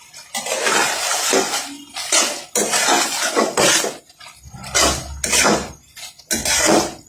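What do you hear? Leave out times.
A spatula clinking and scraping against a metal cooking pan.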